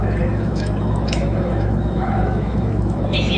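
Light clicks and scrapes of a metal fork against a small jar of pickled jalapeño slices and a plate, over a steady low hum.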